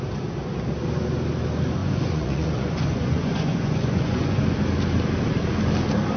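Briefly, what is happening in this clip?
A road vehicle passing.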